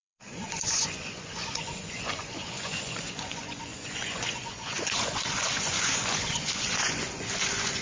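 Outdoor ambience with scattered sharp clicks and taps: a loud click about a second in and a run of them in the second half, over a faint steady high-pitched tone.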